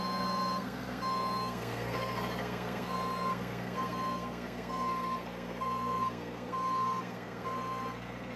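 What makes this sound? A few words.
excavator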